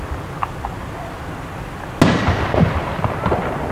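Aerial firework shell bursting with one loud bang about two seconds in, its rumble trailing off, followed by a scatter of smaller pops.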